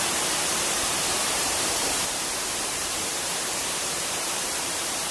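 Steady rush of a waterfall: an even hiss of falling water that drops slightly in level about halfway through.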